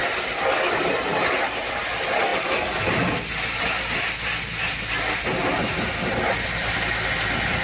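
Hot-water pressure washer jet blasting mud off the steel chassis underside of a box truck: a steady hiss of spray with water and mud spattering off the frame. A low rumble joins in about three seconds in.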